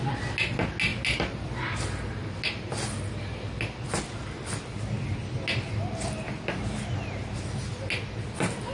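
Sharp, irregular metallic clicks of steel transmission gears on a Kawasaki Vulcan 900 shaft, spun and worked by hand, as it tries to make the steel detent balls inside the gear fly into their cups so the gear will slide along the splines. There is a quick run of clicks early, then single clicks about a second apart.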